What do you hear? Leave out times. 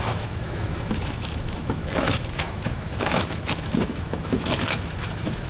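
Thin plastic protective film crinkling and tearing as it is peeled off a new headlamp lens, in faint, irregular rustles and crackles.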